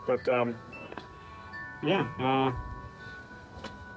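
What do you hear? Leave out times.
Wind chimes ringing, several steady tones overlapping and sustained, with short bursts of a man's voice.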